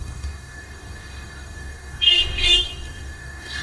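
Two short pitched toots in quick succession a little past halfway, over a faint steady high whine.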